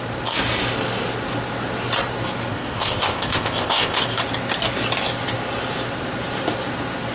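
Light clicks, taps and rustles of cardstock pieces being handled and pressed together at their glued tabs, with a quick run of taps about three to four seconds in.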